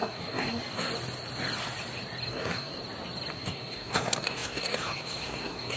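Field insects chirring in a steady high tone, over soft, irregular tearing and crunching of a young heifer cropping and chewing grass close by. There are a few louder crunches about four seconds in.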